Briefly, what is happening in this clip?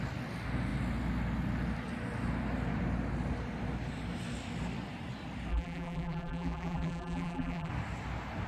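Road traffic: a steady low rumble of vehicle engines and tyres, swelling now and then as cars and vans pass.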